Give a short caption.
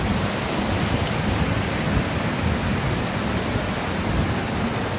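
Shallow rocky stream rushing over flat stones and small stepped cascades: a steady, loud rush of water with no let-up.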